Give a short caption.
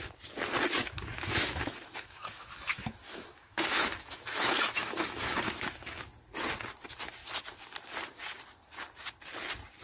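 Black woven weed-control membrane rustling and crackling as it is handled, pulled flat and tucked into the edges of a bed.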